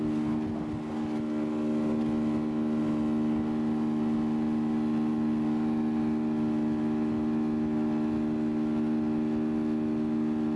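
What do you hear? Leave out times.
Motorboat engine running at a steady towing speed, a constant drone that holds one pitch, with water rushing in the wake.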